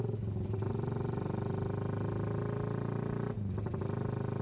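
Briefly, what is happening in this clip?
Suzuki Raider 150 motorcycle's single-cylinder four-stroke engine running as the bike pulls away and rides along a street.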